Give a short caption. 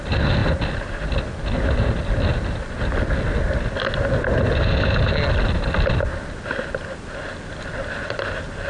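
Spinning fishing reel being cranked to retrieve the line: a steady whir with small clicks.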